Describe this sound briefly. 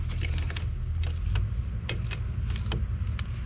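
Pliers clicking and clinking on a heater hose clamp and the metal fittings around it: scattered sharp metallic ticks over a steady low hum.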